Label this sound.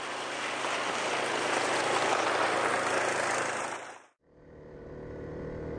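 ATV engine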